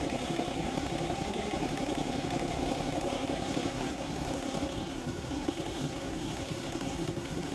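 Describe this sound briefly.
Yanmar 3TNV70 three-cylinder diesel in a 2008 John Deere 2653B mower running steadily at high speed.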